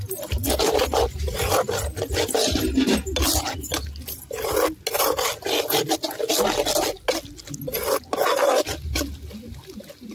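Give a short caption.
Metal ladle scraping and stirring thick, steaming goat's blood poriyal in a large metal pan, in uneven repeated strokes.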